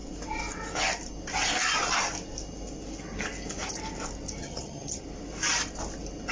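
Wooden spoon stirring a thick, wet carrot and rice mixture in a metal saucepan: squelching, sloshing strokes, loudest in a run about one to two seconds in and once more near six seconds.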